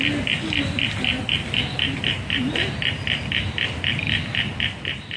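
A high, even pulsing call from a creature in the bush, about four pulses a second, over a low rumble. It cuts off suddenly near the end.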